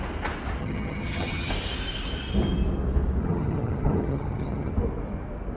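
Train rolling with a steady low rumble, its wheels squealing in thin high tones from about a half to two and a half seconds in, with a few soft knocks.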